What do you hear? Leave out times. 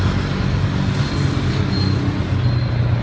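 Steady low rumble of vehicle engines and traffic.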